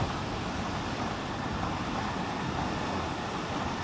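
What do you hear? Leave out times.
Electric multiple-unit train passing close by.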